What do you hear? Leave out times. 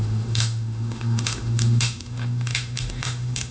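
Cooked shellfish shells cracking and crunching as they are broken open by hand to get the meat out: a string of sharp cracks at irregular intervals.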